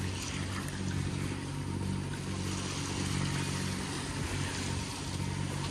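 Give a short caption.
Hunter 356 sailboat under power: the steady low hum of its inboard diesel engine, with water rushing and splashing along the hull.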